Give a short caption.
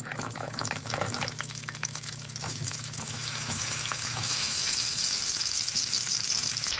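Dried red chillies, tomatoes, shallots and garlic sizzling as they fry in hot oil in a nonstick pan, stirred with a wooden spatula.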